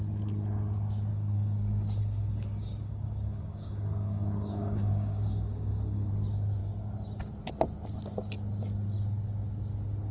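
A steady low mechanical hum, with faint short high chirps recurring and a couple of sharp clicks about seven and a half seconds in.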